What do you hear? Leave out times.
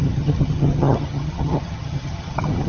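Wind buffeting the microphone in a low rumble that comes and goes in gusts.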